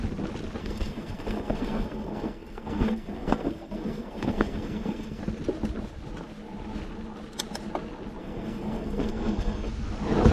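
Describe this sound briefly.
Mountain bike being ridden over gravel and rocky forest trail: tyres crunching and rolling, wind rushing over the microphone, and the bike knocking and rattling over bumps.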